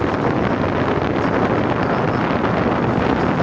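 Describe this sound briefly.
Wind rushing over the microphone of a camera riding on a vehicle moving along a paved road.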